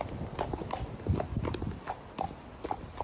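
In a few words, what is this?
horse hooves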